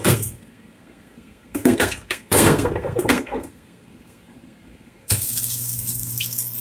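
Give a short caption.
Water running and splashing in a commercial dishwasher, broken by several loud knocks and clatters.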